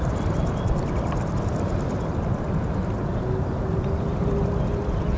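Distant, steady rumble of an Airbus A330 airliner's jet engines as it rolls out along the runway just after touchdown.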